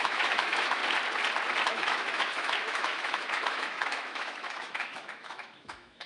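Audience applauding: dense clapping that thins out and dies away over the last two seconds or so, with a few stray claps at the end.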